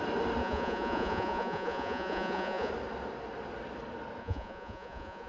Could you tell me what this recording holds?
Soundscapes > Urban
Tram passing Recording 34
Tram, Rail, Train